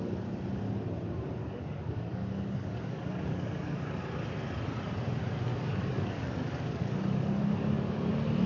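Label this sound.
road traffic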